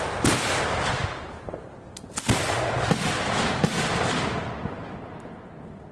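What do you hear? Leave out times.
Aerial fireworks being fired from mortar racks at close range.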